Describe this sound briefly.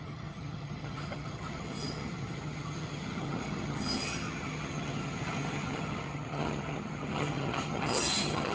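Class M2 diesel locomotive, number 572, hauling a passenger train slowly alongside a platform.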